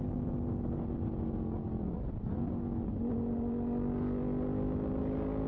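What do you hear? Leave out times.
KTM 990 Super Duke's V-twin engine running steadily under way.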